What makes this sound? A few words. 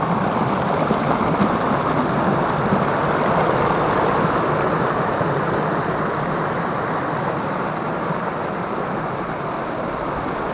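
stream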